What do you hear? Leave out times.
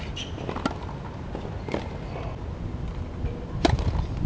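Tennis balls being struck by rackets and bouncing on a hard court.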